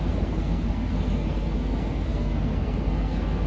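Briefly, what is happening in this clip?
City bus interior: a steady low rumble of the engine and road noise while the bus is moving.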